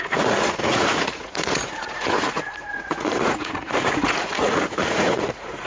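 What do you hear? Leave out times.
Footsteps crunching through snow as a person walks through woods, an uneven run of short crunches that goes on throughout.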